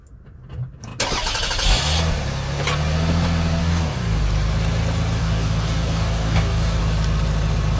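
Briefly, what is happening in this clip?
2001 Toyota Avalon's 3.0 L V6 engine and road noise as the car gets going and drives, picked up from under the rear of the car: a few sharp knocks.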